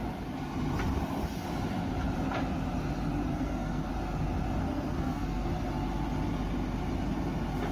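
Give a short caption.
JCB 3DX backhoe loader's diesel engine running steadily under load as the hydraulic arm digs soil and swings it into a tipper truck. There is a sharp knock now and then.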